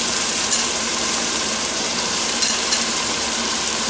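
Raw beef chunks sizzling in hot oil with chopped onions and spices in a pot: a steady frying hiss with a few light crackles.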